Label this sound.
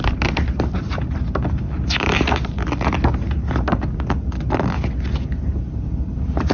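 paper pages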